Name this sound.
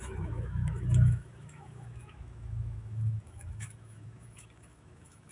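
microphone rumble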